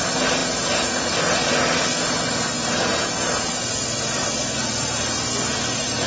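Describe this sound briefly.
Oxy-fuel brazing torch flame hissing steadily while a refrigerant line joint is brazed with filler rod.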